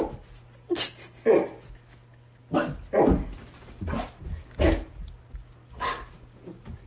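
Husky dogs barking in play: about nine short, separate barks, some sharper and higher than others.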